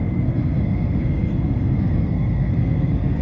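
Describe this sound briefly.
Steady cabin noise inside a Boeing 737-900ER in flight: its CFM56-7B jet engines and the airflow make a deep, even rumble, with a thin steady whine above it.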